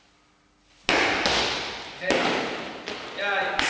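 Heavy thuds on a wooden parquet floor, typical of foot stomps in a martial-arts demonstration, ringing in the hall. Two loud ones come about a second apart after a quiet first second, then a lighter one, with a short voice sound near the end.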